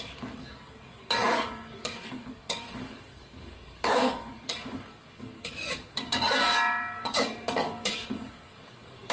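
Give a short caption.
Spatula scraping and clanking against a metal wok while stirring whole fish in a wet sauce.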